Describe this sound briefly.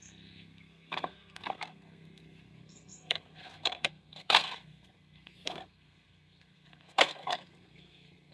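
Plastic toy vehicles clattering as they are picked up off wooden planks and dropped into a plastic basket full of other plastic toys.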